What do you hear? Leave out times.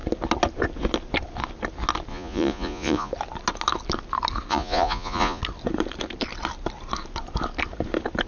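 A person chewing a bite of an edible spoon close to the microphone, with many quick, irregular sharp clicks.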